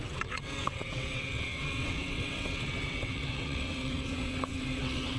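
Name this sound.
snowmobile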